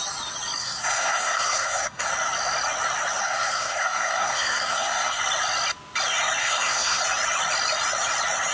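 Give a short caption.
Nature ambience: a dense, steady chorus of many small animal calls.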